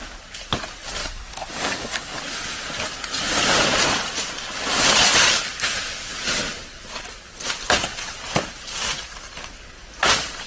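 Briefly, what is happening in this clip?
A blade chopping banana plant by hand.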